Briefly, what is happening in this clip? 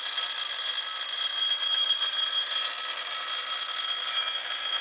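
Autocall electric fire alarm bells ringing steadily, set off from a pull station, with the control panel's trouble bell also ringing.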